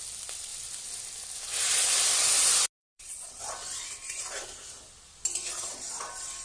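Spice paste sizzling in hot oil in a pan as a metal spatula stirs it; about one and a half seconds in, the sizzle jumps up loudly as hot water is poured in. After a brief break, the spatula scrapes and stirs through the thin, bubbling gravy.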